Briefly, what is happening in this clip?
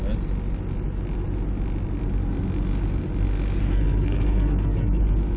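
Engine and road noise heard from inside a moving car.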